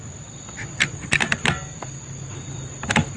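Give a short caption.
About a dozen irregular sharp snaps and clicks, some in quick clusters, like twigs and dry leaves cracking underfoot, over a steady thin high whine.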